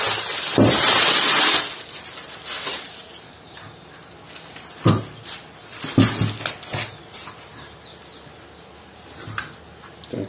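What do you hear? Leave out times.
Unpacking a small electric surface water pump: cardboard packaging and a plastic bag rustling and crinkling as the pump is pulled out, with a few sharp knocks as things are set down on the wooden bench.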